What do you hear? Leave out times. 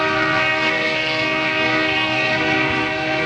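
BNSF westbound freight train, led by locomotive 5147, passing close by: a loud, steady rumble of diesel locomotives and wheels on the rails.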